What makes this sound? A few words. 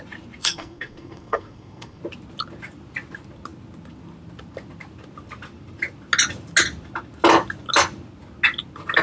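hands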